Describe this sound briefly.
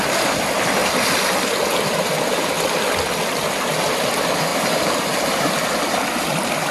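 Shallow creek water rushing over a rocky riffle: a steady, even wash of water.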